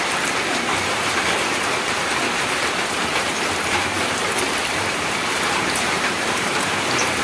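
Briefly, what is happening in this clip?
Light drizzle pattering steadily into a puddle and onto wet ground.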